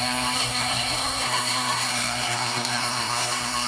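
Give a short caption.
O.S. 15 LA two-stroke glow engine on a small balsa RC plane being run up: it rises in pitch in three steps from idle to a high, loud full-throttle whine.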